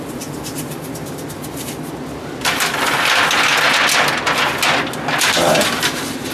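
Oiled parchment paper crinkling and rustling as it is lifted and handled, a loud crackly rustle that starts about two seconds in, with faint scattered ticks before it.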